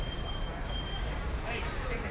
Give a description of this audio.
Walking towards the north direction, Traffic Sound, Sound a variety of shops and restaurants, Please turn up the volume a little. Binaural recordings, Zoom 4n+ Soundman OKM II